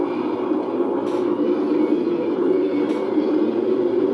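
Steady jet engine noise from the Thunderbirds' F-16 fighter jets flying in formation overhead.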